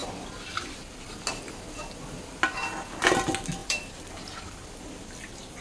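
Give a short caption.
Perforated steel skimmer clinking and scraping against a steel kadai and plate as fried urad dal vadas are lifted out of the oil.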